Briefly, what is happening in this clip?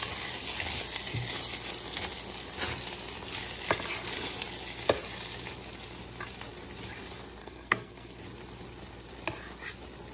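A pot of Spanish rice simmering with a steady sizzle as its last water cooks off, while a spoon stirs it and clicks against the pot now and then.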